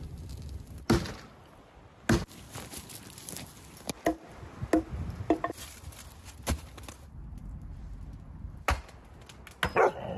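Wood being chopped: about seven sharp, irregularly spaced chopping strikes, with a short dog bark near the end.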